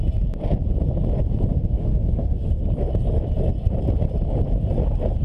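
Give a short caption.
Steady, loud wind rumble buffeting the microphone of a handlebar-mounted camera as a bicycle descends at speed.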